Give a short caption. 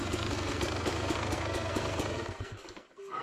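Dirt bike engine running on the trail.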